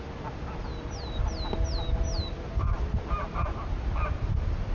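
Wild geese calling: scattered honks from a flock, coming thicker from about three seconds in. Before that, four quick falling whistles from another bird.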